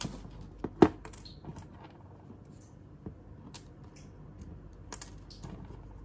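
Small plastic toy figures and accessories clicking and tapping as they are handled on a wooden tabletop: a scatter of light clicks, the loudest about a second in.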